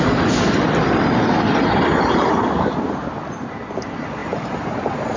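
City street traffic noise: a vehicle passes, growing louder to about one and a half seconds in and then fading away.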